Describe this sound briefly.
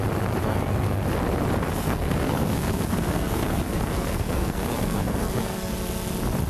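Quadcopter drone's motors and propellers humming steadily, picked up by the drone's own onboard camera, with wind noise on the microphone. The low hum's pitch shifts a little now and then as the drone manoeuvres.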